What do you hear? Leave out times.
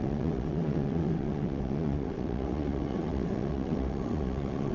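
Interior noise of a Stockholm Metro C14 subway car running at steady speed: a continuous rumble of wheels on rails, with faint brief wheel squeal now and then.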